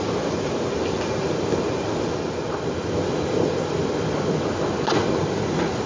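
A man puffing quietly on a cigar: faint steady draw and breath noise, with one short pop about five seconds in.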